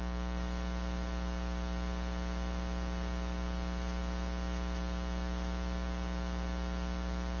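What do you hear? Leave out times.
Steady electrical mains hum with a long ladder of even overtones over a constant hiss, unchanging throughout: the buzz of a recording chain with no real sound on it.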